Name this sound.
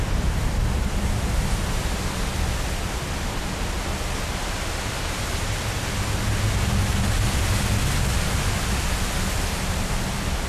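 wind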